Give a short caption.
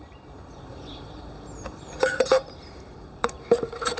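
Metal tool prying the lid off a metal tin of wood filler.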